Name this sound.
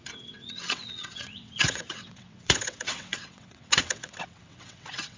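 chopping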